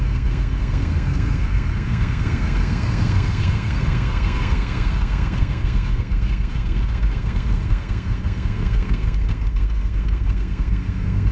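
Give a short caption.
Sport motorcycle engine running at speed, its pitch rising and falling a few times with the throttle, under heavy wind rush on the bike-mounted camera's microphone.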